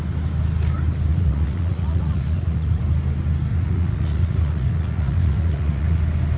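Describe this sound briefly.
A passenger ship's engine running with a steady low drone as the boat gets under way, heard from the open deck.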